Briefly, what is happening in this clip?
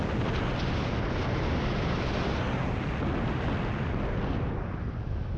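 Royal Enfield Shotgun 650's parallel-twin engine running under loud wind noise on the helmet microphone.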